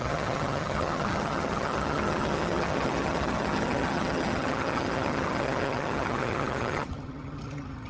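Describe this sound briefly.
Diesel tractor engine running as it drives up carrying a heavy crate on its front loader, growing louder as it nears.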